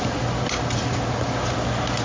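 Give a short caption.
Stack of baseball trading cards being flipped through by hand.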